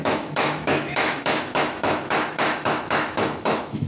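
Wooden pounder striking the stalk of a large banana bunch in a steady series of about fifteen quick knocks, three to four a second, to break the banana hands loose from the stalk.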